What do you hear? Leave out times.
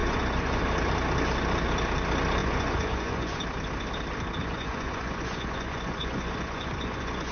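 A heavy truck's diesel engine running steadily with a deep low hum.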